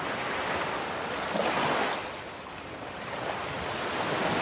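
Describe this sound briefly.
Surf washing in.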